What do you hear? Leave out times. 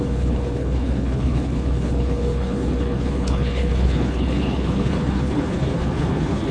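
Cabin noise of an Embraer E175's GE CF34-8E turbofan engines at low thrust as the jet taxis onto the runway: a steady low rumble under a high engine whine.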